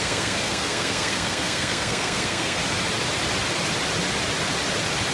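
Steady rush of a small mountain stream cascading over boulders.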